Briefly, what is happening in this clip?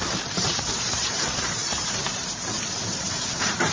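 Garden hose spray nozzle hissing steadily as water sprays onto a dog and splashes into a plastic kiddie pool.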